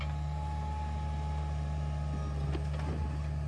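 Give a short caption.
Diesel engine of a JCB 3DX backhoe loader running steadily while it digs, dipping briefly now and then under load.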